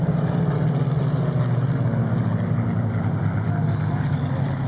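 Steady drone of a large formation of Supermarine Spitfires' piston engines as they circle low overhead.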